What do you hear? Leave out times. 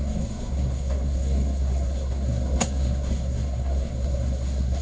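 Steady low drone of a running vacuum pump evacuating a Schlenk line. Scattered knocks and clicks from the Dewar flask and glassware being handled.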